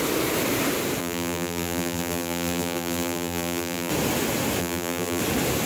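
Fast mountain river rushing over rocks and rapids: a steady, full roar of water.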